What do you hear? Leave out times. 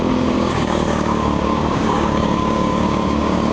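Go-kart engine running at full throttle, heard from onboard the kart: its pitch climbs steadily for a long stretch.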